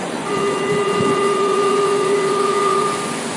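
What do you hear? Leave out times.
São Paulo Metro Line 1 train at the platform: steady running and station noise.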